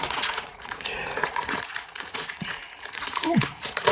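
Scissors cutting open a plastic snack-cracker bag, the film crinkling and crackling in a faint run of small clicks.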